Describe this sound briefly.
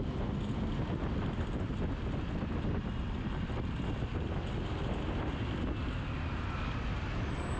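Ride on a motorbike through city traffic: a steady, loud mix of engine, road and wind noise, with other traffic passing close by.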